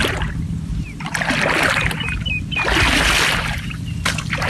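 A hoe chopping into and scooping wet paddy mud and water, in repeated wet strokes about a second and a half apart, with a sharp knock about four seconds in.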